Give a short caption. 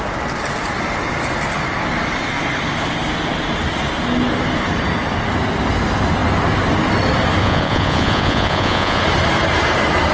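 A low-floor electric tram passing at street level.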